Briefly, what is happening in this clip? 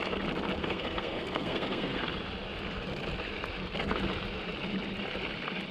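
A 2014 Giant Trance 3 full-suspension mountain bike ridden down a dirt trail: a steady rush of tyre noise, bike rattle and wind on a GoPro microphone.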